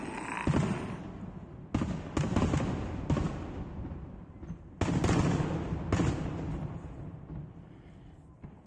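Aerial fireworks display: about eight shell bursts go off as sharp booms, each trailing a rolling echo, most of them in the first six seconds before the noise dies down. Near the end a thin whistle begins, falling slowly in pitch.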